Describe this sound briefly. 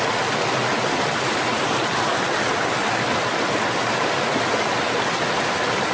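Small stream spilling over rocks into a pool: a steady, even rush of falling water.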